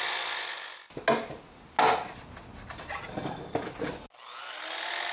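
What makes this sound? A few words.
mitre saw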